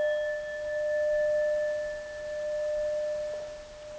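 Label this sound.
singing bowl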